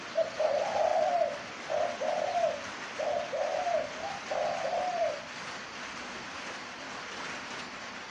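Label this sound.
spotted dove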